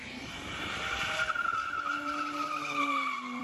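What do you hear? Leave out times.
BMW cars drifting on asphalt.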